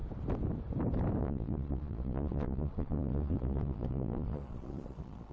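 Wind buffeting the microphone in irregular gusts over the low rumble of a car travelling on an expressway, fading away near the end.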